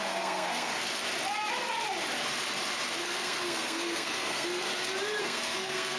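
Bath tap running steadily into a filled tub. Over it, a toddler babbles and hums softly, most from about two and a half seconds in.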